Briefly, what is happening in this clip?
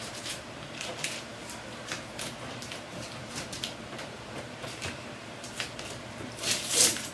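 Plastic clicks, knocks and scraping as a hot-glued plastic exhaust box is worked loose from the rear grille of a portable air conditioner.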